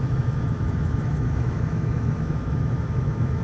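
Steady low hum with a light hiss, with no distinct event: workshop background noise.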